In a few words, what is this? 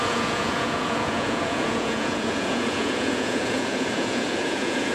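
passenger train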